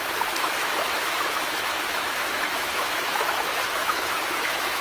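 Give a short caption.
Fast-flowing river water rushing and breaking in white, foaming waves close by: a steady rushing noise.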